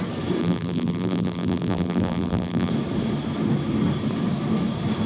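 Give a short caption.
Lisbon's Tram 24 electric streetcar running along its rails, heard from on board: a continuous rumble of wheels and running gear with clickety-clack over the rail joints and a thin wheel squeal.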